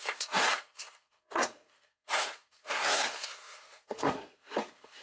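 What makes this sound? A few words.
cordless drill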